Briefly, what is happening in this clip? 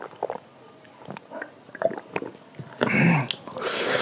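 Close-miked eating of snail curry with rice by hand.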